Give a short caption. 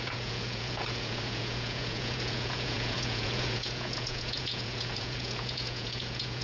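Batter-dipped kielbasa deep-frying in a skillet of hot oil.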